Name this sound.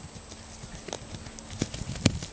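horse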